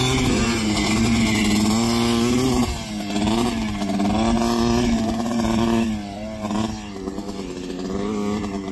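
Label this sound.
motorcycle engine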